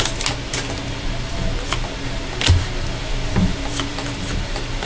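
A stack of trading cards being flipped through by hand: faint scattered clicks and soft taps as the cards slide over one another, with one sharper click near the end.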